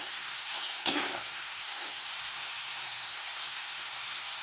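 Small cubes of elephant yam deep-frying in hot oil in an aluminium kadai: a steady sizzle, the sound the cook wants so the pickle keeps without spoiling. About half a second in, a sharp metal clank of the slotted spoon against the pan; the sizzle cuts off abruptly near the end.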